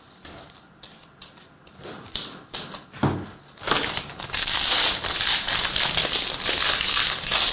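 Foil wrapper of a Panini Prizm Premier League trading-card pack being torn open and crinkled, starting about three and a half seconds in and loudest just after it starts. Before that there are faint clicks of cards being handled.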